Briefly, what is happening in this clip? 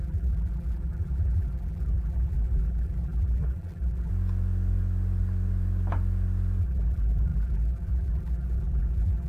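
Steady low electrical mains hum. A few faint soft crunches come from chewing a Pop-Tart.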